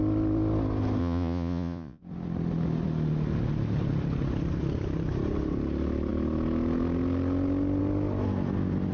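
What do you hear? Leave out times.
250cc dirt bike engine heard close up from the rider's helmet camera, revving up and dropping back again and again as the bike accelerates through the gears.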